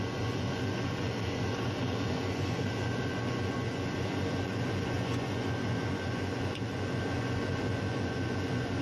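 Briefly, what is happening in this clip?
Cabin noise beside the rear-mounted engine of a McDonnell Douglas MD-88: a steady low hum with a thin high whine on top, the engines at low thrust as the jet taxis slowly onto the runway.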